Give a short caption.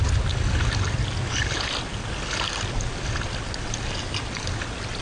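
Water lapping and sloshing against the hull of a small boat, over a steady low wind rumble on the microphone, with a few brief splashes or knocks scattered through.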